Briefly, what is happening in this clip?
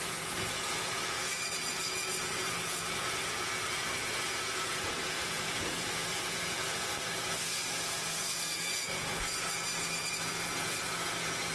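Meat band saw running steadily with a constant motor hum, its blade cutting a lamb carcass into rib racks and chops.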